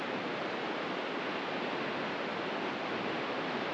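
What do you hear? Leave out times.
Ocean surf, a steady wash of breaking waves with no single wave standing out.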